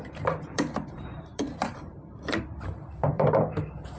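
An electric sewing machine stops right at the start, followed by scattered light clicks and knocks as the machine and the fabric under it are handled, with a small cluster of louder clicks about three and a half seconds in.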